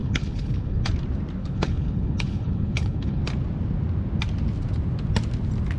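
Machete chopping at a green bamboo pole: about ten sharp knocks at uneven intervals of roughly half a second, over a steady low rumble.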